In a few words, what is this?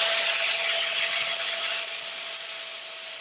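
angle grinder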